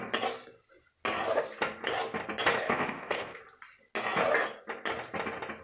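Spatula scraping and stirring a tomato-and-spice masala around a kadai, in three bouts of quick scraping strokes with short pauses about a second in and about four seconds in. The masala is being sautéed in oil until the tomatoes soften.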